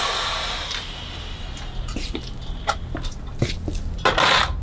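A man's long sigh, fading over about a second, followed by light clicks and handling noises of an object in his hands, with a short louder noise near the end.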